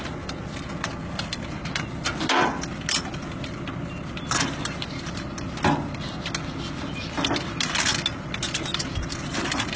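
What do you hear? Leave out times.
Irregular metallic clinks, clicks and rattles of transmission-line hardware (clamp, shackles and rigging) being handled with gloved hands, over steady background noise.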